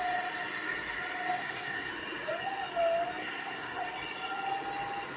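Bored-piling rig machinery running, a steady mechanical noise. Over it a high squealing tone comes and goes, wavering and sliding in pitch.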